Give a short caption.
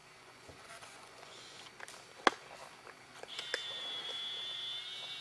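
Camera mechanism noise.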